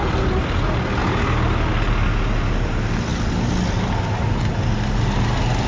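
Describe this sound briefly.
Road traffic on a town street: cars and motorbikes passing close by, making a steady rumble of engine and tyre noise.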